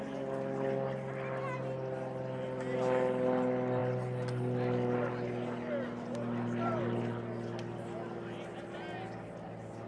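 A steady engine drone made of several tones, slowly falling in pitch, with voices faintly in the background.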